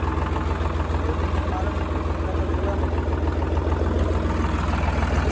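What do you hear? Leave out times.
Swaraj 742 NXT tractor's diesel engine idling steadily.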